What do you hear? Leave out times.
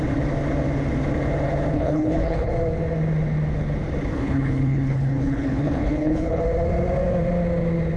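Vehicle engine running under load on a climb, its pitch rising and falling with the throttle.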